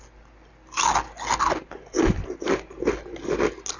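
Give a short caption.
Crunching and chewing of Mang Juan chicharron snack: crisp pieces bitten and chewed in many sharp, irregular crackles, with short pauses between mouthfuls.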